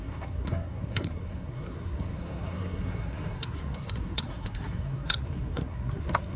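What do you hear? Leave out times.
Metal clinks and clicks of steel pins and brackets being handled as winches are pinned onto a davit arm, scattered irregularly over a steady low rumble.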